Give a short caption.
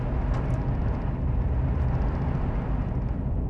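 Steady low background rumble, with a few faint clicks and taps as the horn pieces and a metal tape measure are handled.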